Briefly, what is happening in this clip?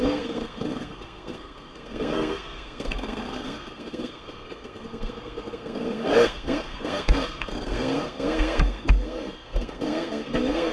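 Dirt bike engine revving up and down over and over, with the clatter and scrape of the bike over rough ground.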